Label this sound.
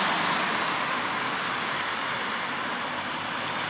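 traffic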